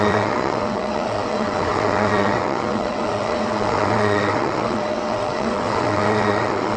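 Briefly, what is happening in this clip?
Shark upright vacuum cleaner running on carpet.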